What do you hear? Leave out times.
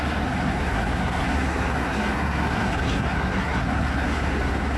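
Tata Hitachi 200 excavator's diesel engine running steadily under the machine's own power as it drives off a flatbed trailer.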